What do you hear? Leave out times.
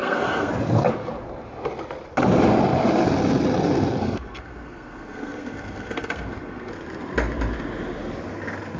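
Skateboard hitting the ground hard with a sharp slap, its wheels rolling on asphalt.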